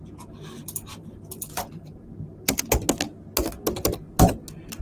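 Computer keyboard keystrokes as a short number code is typed in: a few faint clicks at first, then a quick run of louder, sharp key clicks about halfway through.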